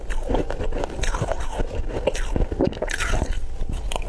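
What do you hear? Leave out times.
A person biting and chewing ice close to the microphone: dense, unbroken crunching with no pauses.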